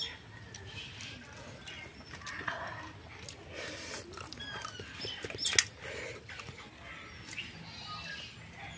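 Small birds chirping and trilling, with scattered light clicks and taps and one sharper click about five and a half seconds in.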